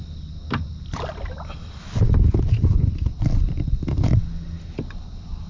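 Knocks and thumps on a plastic fishing kayak over a low rumbling handling noise while a hooked bass is being fought. The heaviest thumps come about two and a half to four and a half seconds in, with a few sharp clicks scattered through.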